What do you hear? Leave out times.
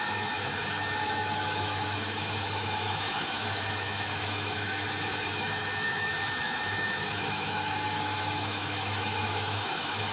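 CNC router spindle running steadily as its thin bit carves a foam block turning on the rotary axis: a constant high whine over a low hum and cutting hiss.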